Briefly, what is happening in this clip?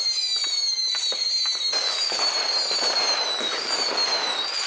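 Dense New Year's Eve fireworks: continuous bangs and crackling from many fireworks and firecrackers going off around the area.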